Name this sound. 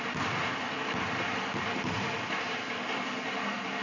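basketball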